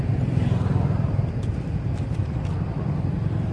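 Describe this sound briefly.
Motor vehicles passing on a road: a steady low rumble.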